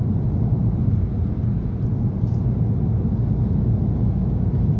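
Steady low road and engine rumble of a car driving along, heard inside the cabin.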